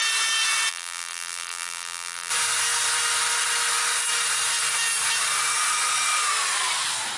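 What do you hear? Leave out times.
Handheld electric rotary grinder running at a steady high whine, its carving bit grinding into the green wood of a ficus trunk to smooth and round a chop wound.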